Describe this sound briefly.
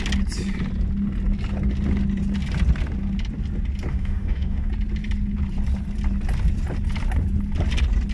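Daewoo Tico's small three-cylinder engine running as the car drives over a rough dirt track: a steady engine and road drone with frequent knocks and rattles from the bumps.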